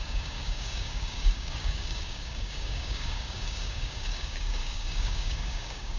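Wind buffeting the microphone in a low rumble over a steady hiss of water rushing past a windsurf board, with one louder bump about a second in.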